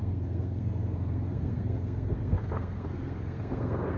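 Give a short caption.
Jon boat's 23 hp Vanguard-powered Backwater mud motor running steadily at speed under way, with a few short bursts of rushing noise over it.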